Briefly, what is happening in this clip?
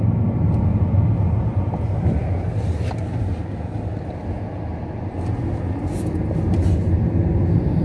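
A car driving slowly, heard from inside: a steady low engine and road rumble.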